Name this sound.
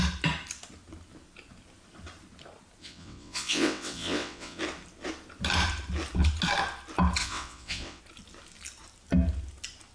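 spoon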